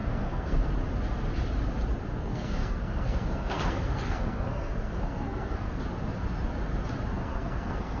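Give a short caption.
City street traffic noise.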